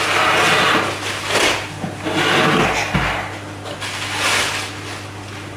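Spatula scraping and smoothing thick cake batter in a glass baking dish, several strokes back and forth.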